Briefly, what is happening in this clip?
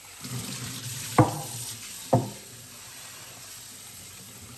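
Kitchen tap running into a stainless-steel sink while a wooden tray is rinsed under it.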